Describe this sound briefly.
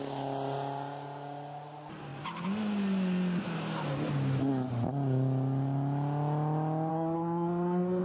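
BMW E30 318iS rally car's 1.8-litre four-cylinder engine at full throttle, revving high and climbing in pitch through the gears, dropping at each shift and off-throttle into the bends, heard over several separate passes.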